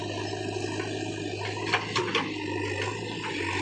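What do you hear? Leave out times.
JCB 3DX backhoe loader's diesel engine running steadily.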